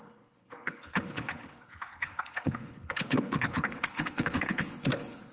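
A computer keyboard being typed on: one click, then a quick run of about twenty keystrokes spelling out a short entry, the words "Nephrology Referral", stopping about a second before the end.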